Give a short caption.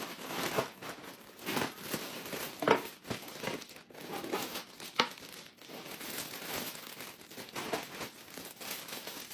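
Plastic packaging, a grey mailer bag and clear plastic bags, crinkling and rustling in irregular bursts as it is handled and pulled open.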